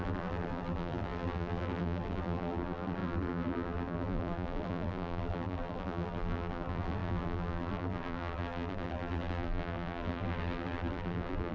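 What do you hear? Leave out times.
Skydiving freefall wind noise: air rushing over and buffeting the camera's microphone in a loud, steady, deep rush that never lets up.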